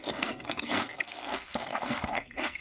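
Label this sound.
cereal and milk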